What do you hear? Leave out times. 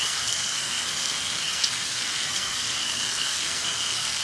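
Steady rain falling on a lake, with scattered individual drops audible in the hiss.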